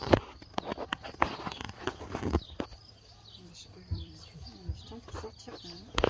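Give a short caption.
Small birds chirping steadily in the background.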